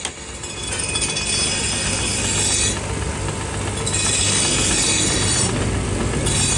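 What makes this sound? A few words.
lathe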